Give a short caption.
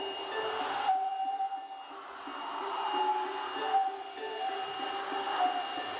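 Cordless handheld electric blower running, a steady motor whine with rushing air that wavers in pitch.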